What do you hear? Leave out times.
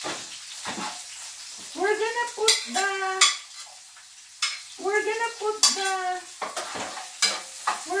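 Garlic and onion sautéing in oil in a pan, stirred with a utensil that clicks and scrapes against the pan.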